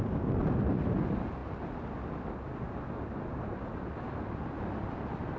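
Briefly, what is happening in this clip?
Motor scooter engine running steadily at cruising speed, with road and wind noise on the microphone.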